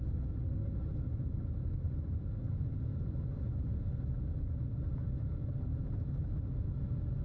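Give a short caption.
Boeing 747-8's GE GEnx engines and undercarriage heard inside the cabin as the jet rolls on the ground after landing: a steady low rumble with a faint engine whine.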